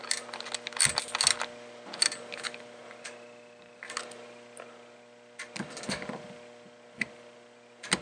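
Small socket ratchet wrench clicking in short, irregular runs as it tightens the handle nut of a baitcasting reel, with light clicks from handling the metal reel parts.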